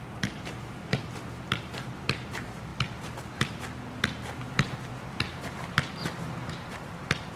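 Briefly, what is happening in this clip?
A size one soccer ball being juggled with the feet.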